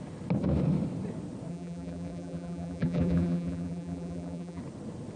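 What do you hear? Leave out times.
Aikido ukes taking breakfalls on tatami mats.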